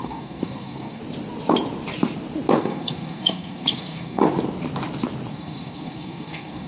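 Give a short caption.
Tennis balls knocking.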